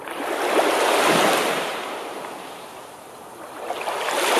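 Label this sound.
sea waves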